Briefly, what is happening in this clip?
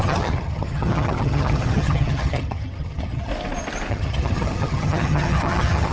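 Downhill mountain bike descending a dusty, rocky trail at speed: a steady low rush of wind on the microphone, with tyres crunching over dirt and stones and the bike rattling and clacking over bumps.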